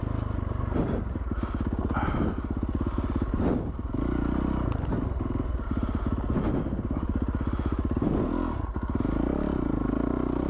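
Yamaha WR450 single-cylinder four-stroke dirt bike engine running while the bike is ridden, with occasional knocks and clatter from the bike over rough ground.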